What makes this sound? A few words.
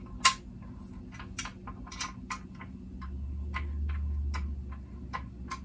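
hex key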